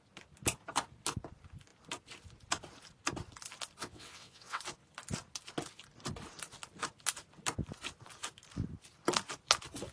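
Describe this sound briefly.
Hands kneading and folding a large batch of white slime with Daiso clay being worked in, making a steady stream of irregular, faint sticky clicks and pops.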